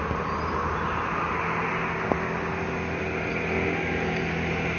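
Steady outdoor background noise: a low hum under a hiss, with one sharp click about two seconds in.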